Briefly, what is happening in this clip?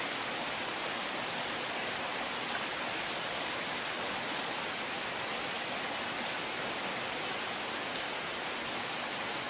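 Steady rain falling, a dense even hiss that holds at one level throughout.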